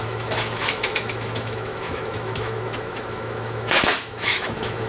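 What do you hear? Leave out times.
Pneumatic air stapler firing staples into a glued plywood panel.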